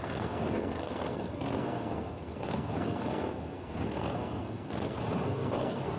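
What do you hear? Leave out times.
A group of motorcycle engines running and revving, the sound surging irregularly.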